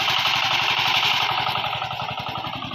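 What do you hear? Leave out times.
Hand tractor's small single-cylinder engine running steadily under load as it pulls through a muddy rice paddy, with a fast, even firing chug.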